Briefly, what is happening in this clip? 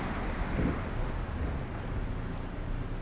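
Car driving on a street: a steady low rumble of road and wind noise.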